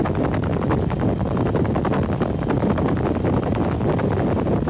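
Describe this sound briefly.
Helicopter in flight heard from inside the cabin: loud, steady rotor and engine noise with a fast, dense rattling chop.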